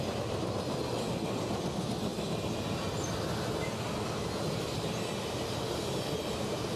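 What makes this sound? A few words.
train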